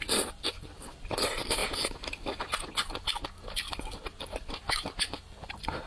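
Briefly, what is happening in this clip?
A person chewing and biting into food close to a clip-on microphone: a dense, unbroken run of small clicks and crunches.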